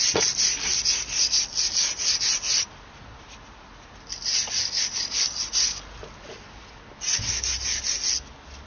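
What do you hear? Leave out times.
Hand wire brush scrubbing rust off the steel face of a rear wheel hub, cleaning it before a new brake disc goes on. The strokes are rapid and come in about six bursts with short pauses.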